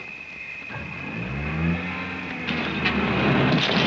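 Automobile engines approaching, the sound rising in pitch and growing louder from about a second in, with a brief sharp noise near the end as the cars draw up.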